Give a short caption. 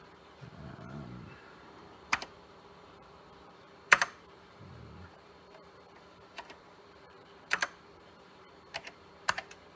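Typing on the Sanyo MBC-555's keyboard, which has linear key switches. Sharp key clicks come one at a time with uneven gaps.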